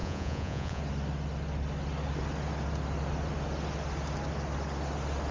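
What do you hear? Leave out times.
Wind rumbling on the microphone over the steady wash of surf.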